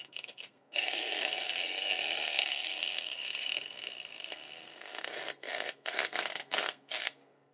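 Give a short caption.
MIG welder welding hinge pins onto square steel tubing.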